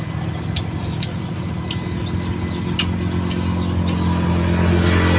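A motor vehicle engine running with a steady low hum that grows louder toward the end, with a few faint clicks over it.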